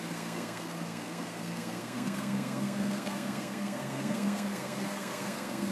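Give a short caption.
Tohatsu outboard motor running steadily under way.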